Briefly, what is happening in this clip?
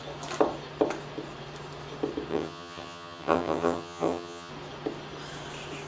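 Dry-erase marker writing on a whiteboard: irregular short squeaks and taps of the pen strokes, over a steady low hum.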